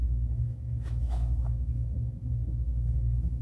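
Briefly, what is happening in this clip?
Mother cat in labour purring: a deep, steady rumble that swells and dips in waves with her breathing.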